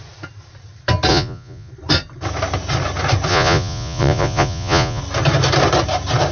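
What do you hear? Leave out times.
Kitchen tap running into a sink while plates are washed, with clinks and knocks of dishes and cutlery.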